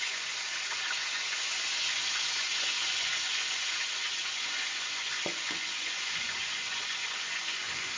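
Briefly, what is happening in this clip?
Hot cooking oil sizzling loudly as whole round scad (galunggong) are laid into a frying pan, with a sudden start as the first fish goes in. There are a few light knocks of a spatula against the pan.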